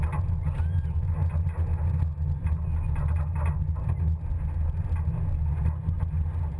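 Pinzgauer off-road truck driving along a woodland track, heard from its open rear bed: a steady low rumble of engine and drivetrain.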